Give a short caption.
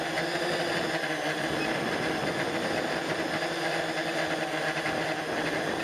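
Multirotor drone's electric motors and propellers running, a loud steady buzz whose pitch wavers slightly as it holds and adjusts its hover. Heard from a camera mounted on the drone itself.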